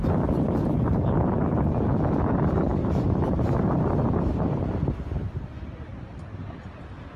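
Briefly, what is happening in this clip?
Wind buffeting the microphone outdoors on a city street, in two long loud stretches.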